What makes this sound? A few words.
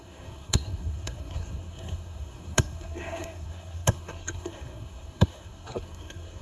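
pick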